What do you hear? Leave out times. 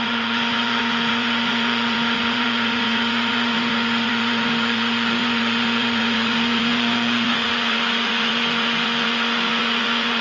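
CNC milling machine cutting an aluminium waterblock backplate.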